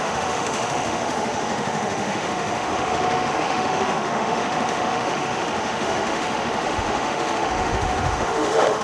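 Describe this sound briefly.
Garden tractor engine running steadily as the tractor is driven slowly.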